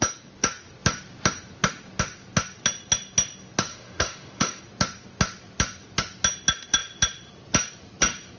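Blacksmith's hand hammer striking red-hot steel on an anvil, a steady run of blows about three a second with some quick double taps. Each blow is followed by a short metallic ring from the anvil.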